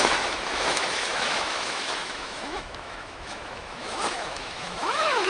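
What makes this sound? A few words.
tent fabric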